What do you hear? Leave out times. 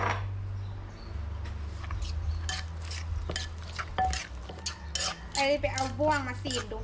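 Wooden pestle pounding chopped herbs in a mortar.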